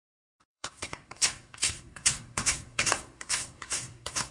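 Upper Deck CHL hockey trading cards being flipped one at a time from one stack onto another in the hands. From about half a second in there is a quick, irregular run of quiet card flicks and slaps, several a second.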